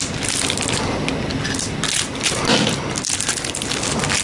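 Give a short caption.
Plastic wrapper on a pack of cards crinkling and tearing as it is peeled off by hand, in irregular crackles with a few louder ones.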